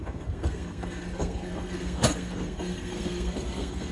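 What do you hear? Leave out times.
CSX freight train moving slowly past, a string of loaded open-top hopper cars rolling by: wheels clicking and knocking over rail joints over a steady rumble, with a few faint, brief wheel squeals.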